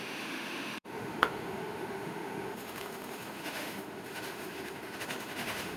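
Dry muesli poured into a plastic bowl, a light pattering rattle of flakes and raisins landing that builds over the last few seconds. A single sharp click comes about one and a half seconds in, after a steady hiss at the start.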